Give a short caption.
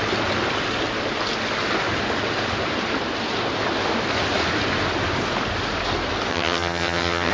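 Small lake waves lapping against shoreline boulders.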